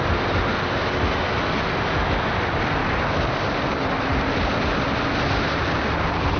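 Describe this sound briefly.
Wind rushing over the microphone on a moving sport motorcycle, with the bike's engine running steadily underneath at road speed.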